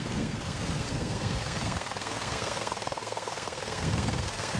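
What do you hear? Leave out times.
Sikorsky S-76 air ambulance helicopter setting down and running on the ground: a steady loud rotor beat with turbine noise.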